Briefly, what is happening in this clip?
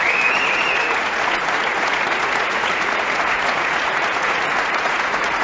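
Audience applauding steadily, with a few brief voices heard over the clapping.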